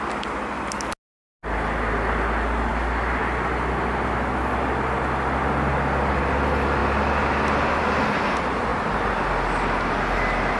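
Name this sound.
ambient noise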